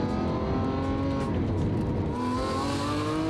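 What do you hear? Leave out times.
Lamborghini Aventador SVJ's V12 with its 1016 Industries exhaust, heard from inside the cabin, pulling hard through the gears.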